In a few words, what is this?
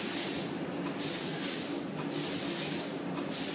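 spray gun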